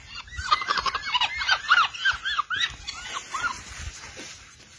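Monkeys giving a rapid run of high, squeaky, arching calls, about four or five a second, for some three seconds, then falling quiet.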